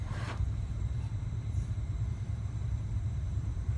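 Steady low background hum, with a faint brief handling noise about half a second in as the wire and model are handled.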